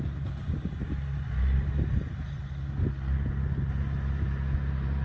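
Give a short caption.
Heavy diesel engine of earthmoving machinery running continuously.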